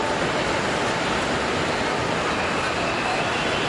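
Steady, loud background din at an airport terminal entrance: an even, unbroken wash of noise with no distinct events standing out.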